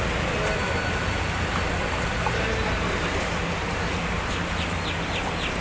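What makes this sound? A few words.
ambience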